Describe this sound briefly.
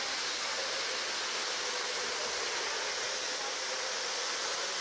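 Several three-rail O-gauge model trains running around their track loops: a steady, even rush of wheels and motors with a faint hum through it.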